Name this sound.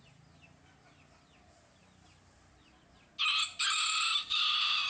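rooster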